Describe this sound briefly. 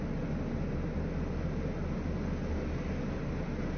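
Loud, steady wind rumble buffeting the microphone.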